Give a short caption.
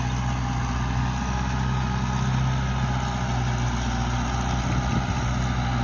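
Kubota M6040SU tractor's diesel engine running steadily under load while driving a rear rotary tiller through wet soil, with a whine that wavers slowly up and down in pitch.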